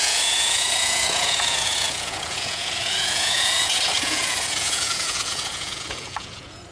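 Electric motor of a remote-control car whining at speed over tyre hiss, rising and falling in pitch twice before fading away. A sharp click comes near the end.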